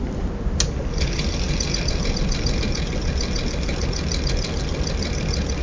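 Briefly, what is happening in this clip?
Small homemade series-wound DC motor running slowly under load, at about 67 RPM, with a faint, fast, even ticking.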